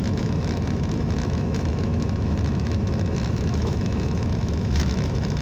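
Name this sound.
jet engine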